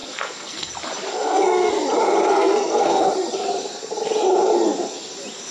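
Battery-powered electric fish shocker humming with a wavering buzz as its rod is worked in the water, swelling louder twice.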